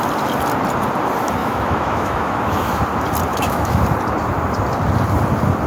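Steady, even outdoor hiss with a few faint ticks scattered through it, and low rumbling on the microphone that builds near the end.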